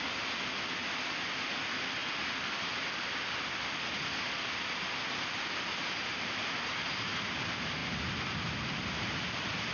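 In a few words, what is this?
rain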